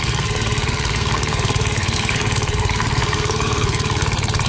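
A small engine running steadily at idle, with a fast, even pulse.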